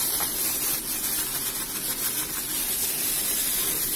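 Thin plastic bag rustling and crinkling in the hands as minced horseradish is squeezed out of it into a pot.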